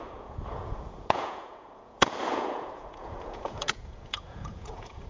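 Two shotgun shots about a second apart, each with an echoing tail, followed a couple of seconds later by a short run of light clicks.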